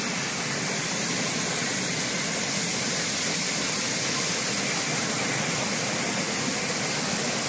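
Air bubble vegetable washing machine running: the water in its stainless steel tank churning and bubbling steadily as air is blown up through it.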